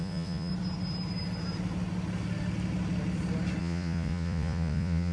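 A motor vehicle engine running steadily on the street, a constant low hum with the noise of traffic around it.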